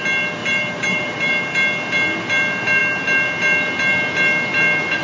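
Railroad grade crossing bell ringing, about three strikes a second, then stopping about five seconds in.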